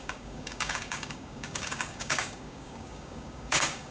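Computer keyboard being typed on: a handful of separate keystrokes, then one louder key press near the end.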